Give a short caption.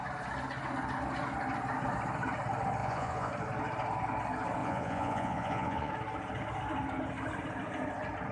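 Kubota 5501 tractor's diesel engine running steadily as it powers a straw reaper, with the reaper's machinery running along with it. The sound grows steadily louder as the rig comes closer.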